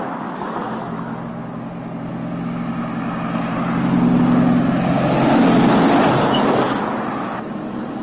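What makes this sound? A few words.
truck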